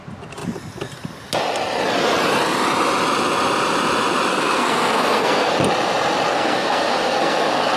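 A handheld gas torch's flame starts suddenly about one and a half seconds in and then hisses steadily as it melts the freshly cut end of a lawn mower starter rope to seal it. Light handling clicks come before it, and there is one sharp click partway through.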